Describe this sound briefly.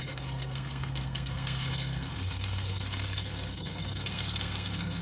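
Stick arc welding on a steel RV crossmember.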